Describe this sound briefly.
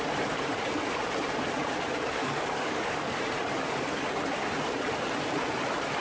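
Rushing water, a steady, even hiss with no rise and fall of breaking waves.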